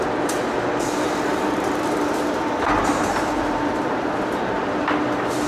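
Heavy-duty face lathe running, turning a large forged steel rotor shaft against the cutting tool: a steady machine noise with a held tone through it. Two sharp knocks, the first about two and a half seconds in and louder, the second about four and a half seconds in.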